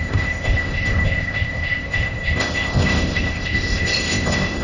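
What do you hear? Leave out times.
Multilevel autorack freight cars rolling past, with a steady rumble of steel wheels on rail and occasional clacks.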